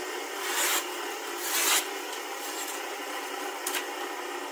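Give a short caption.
A sharpened knife blade slicing through a sheet of paper: several short rasping swishes over a steady machine hum.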